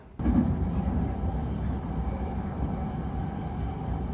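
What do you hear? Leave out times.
A brief voice.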